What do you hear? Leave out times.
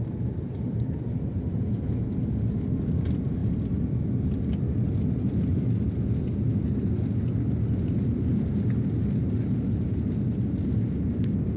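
Jet airliner heard from inside the cabin while rolling along the runway: a loud, steady rumble of engines and wheels.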